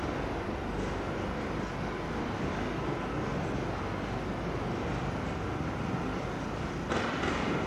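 Class 303 electric multiple unit running through the station's pointwork, its wheels rumbling and clattering over the rails. About six and a half seconds in, the sound turns louder and harsher.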